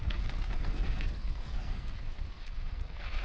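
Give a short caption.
Wind rushing over the microphone of a mountain bike ride camera, a steady heavy rumble, with the tyres rolling over a dry, leaf-covered dirt trail and scattered sharp clicks and rattles from the bike.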